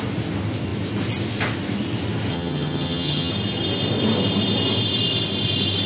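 Pen scratching on paper as a diagram is drawn and an electrode shape is hatched in with short strokes. A faint, steady high-pitched tone joins in the background about halfway through.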